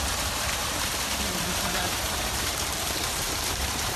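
Fountain water pouring in strong streams and splashing steadily into a stone basin.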